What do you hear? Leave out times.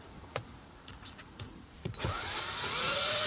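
Cordless 12-volt drill driving a nut-driver bit, tightening a worm-drive hose clamp: a few faint clicks.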